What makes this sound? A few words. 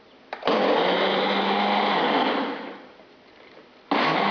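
blender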